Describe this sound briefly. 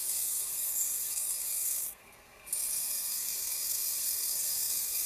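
Sandpaper rubbing on a wooden screwdriver handle spinning on a wood lathe, a steady hiss of sanding over the lathe's running.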